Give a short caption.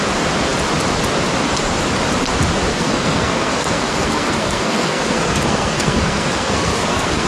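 Steady rushing of a river, with a few faint pops and crackles from firewood burning in a metal fire bowl, heard now and then.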